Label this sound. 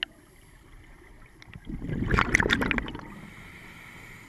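scuba bubbles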